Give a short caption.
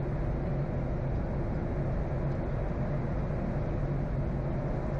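Steady cabin noise inside a Boeing 737-800 in high-speed flight. The CFM56-7B turbofan engines and the airflow make an even rush with a constant low hum under it, unchanging throughout.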